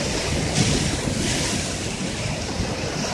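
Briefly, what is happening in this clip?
Ocean surf breaking and surging against the boulders of a rock jetty, with wind buffeting the microphone.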